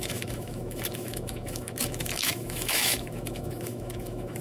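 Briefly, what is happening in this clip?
Paper-backed foundation-pieced quilt blocks being handled and pinned: the foundation paper rustles and crinkles in short irregular bursts.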